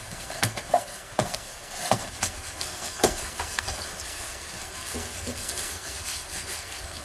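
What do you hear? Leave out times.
Hands dividing and shaping bread dough into balls on a floured wooden board: soft rubbing with many irregular pats and taps of dough and hands on the wood.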